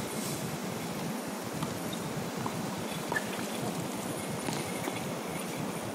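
Two sharp tennis-ball impacts, about a second and a half apart, over faint background noise during ground-stroke practice.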